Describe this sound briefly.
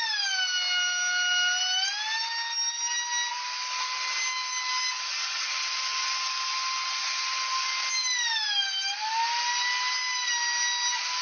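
Handheld trim router cutting a profile along the edge of a pine board: a loud, high whine that sags in pitch each time the bit bites into the wood and recovers between passes.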